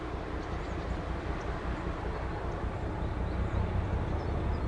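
Distant ČD class 749 'Bardotka' diesel locomotive, its ČKD six-cylinder engine a low steady rumble that grows slowly louder as the train approaches. Faint bird chirps sound now and then above it.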